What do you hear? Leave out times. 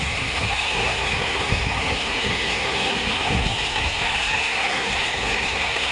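Cordless 21-volt 4-inch mini chainsaw running under load as it cuts through a small log, its electric motor giving a steady, slightly wavering high whine. The chain keeps driving through the cut, a sign that the sprocket, now superglued to its shaft, no longer slips.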